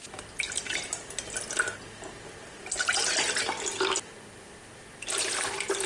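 Dark Kashmiri tea concoction poured from a ladle into a stainless steel saucepan: two faint splashing pours, about two and a half and five seconds in, after a scatter of faint drips and clicks.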